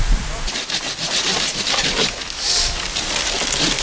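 Wind rumbling on the microphone for under a second, then quiet outdoor ambience with faint scattered clicks and rustles.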